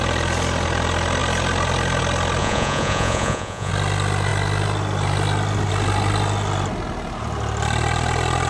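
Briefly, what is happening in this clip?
Recorded tractor engine sound laid over the footage, running steadily.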